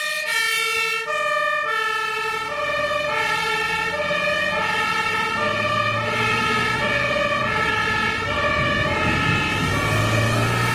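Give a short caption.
German fire engines' two-tone emergency horns (Martinshorn) sounding, the pitch stepping back and forth between two tones.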